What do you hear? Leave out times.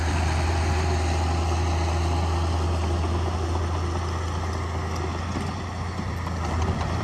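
Heavy diesel earthmoving machinery running with a steady low drone.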